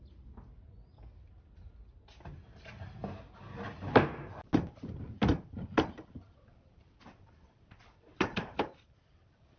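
Wooden boards being laid onto metal pipe clamps on a tabletop, knocking and clattering: a few sharp knocks about halfway through and another quick cluster near the end.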